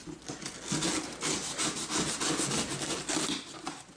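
A blade sawing through the packing tape and cardboard of a shipping box in quick rasping back-and-forth strokes, about three a second, starting about a second in.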